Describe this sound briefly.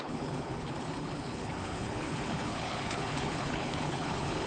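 Chevrolet Uplander minivan driving slowly past at low speed, its engine and tyres a low, steady rumble that builds slightly as it comes closer.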